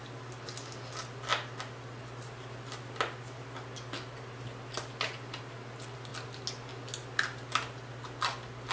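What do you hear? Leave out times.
Crispy fried tilapia crunching as it is bitten and chewed, with sharp, irregular crackles from the fried fins and skin.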